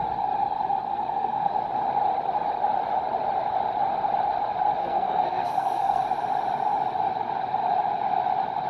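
Driverless Doha Metro train running between stations, heard from inside the carriage: a steady rush of running noise with a constant mid-pitched hum.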